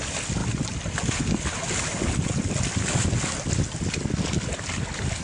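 Wind buffeting the microphone over the rush of water streaming past the side of a boat moving slowly ahead.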